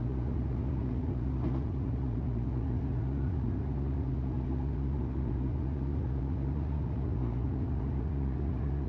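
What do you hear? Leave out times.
Diesel engine and running noise heard from inside an Irish Rail Class 2800 railcar under way, a steady hum of several engine tones.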